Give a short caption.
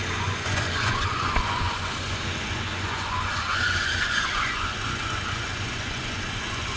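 Rental kart engine heard from the kart itself, its revs rising and falling again and again as it brakes and accelerates through corners, over a steady low rumble.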